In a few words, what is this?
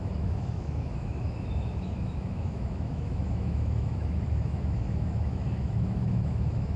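hum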